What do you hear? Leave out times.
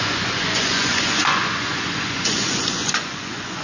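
Automatic paper feeder cycling.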